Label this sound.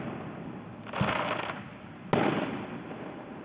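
fireworks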